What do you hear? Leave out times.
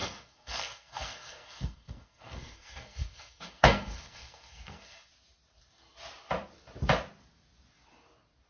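Hands rubbing and rolling a netted pork belly in ground pepper in a plastic tray.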